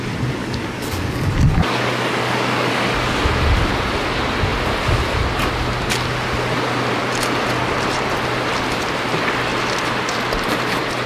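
A steady rushing noise that swells about one and a half seconds in and then holds, with a low thump at the moment it swells.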